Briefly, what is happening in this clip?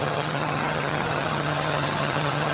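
Diesel engines of two Mahindra tractors running hard under load: one tractor is towing the other, which is pulling a heavily loaded trolley through deep mud.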